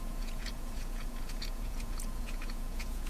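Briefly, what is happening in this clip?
A person chewing a mouthful of soft-shell chicken taco (flour tortilla with cabbage and lettuce): soft, wet chewing clicks throughout.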